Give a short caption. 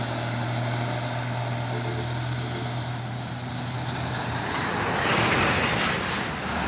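Heavy diesel truck engine pulling steadily under load, a deep even drone.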